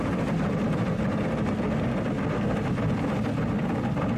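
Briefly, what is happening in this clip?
Automatic car wash machine running over the car, a steady rushing hiss of water spray and machine noise heard from inside the car.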